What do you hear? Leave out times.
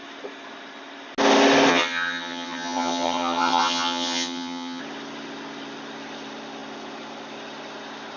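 Outrigger boat's engine running steadily.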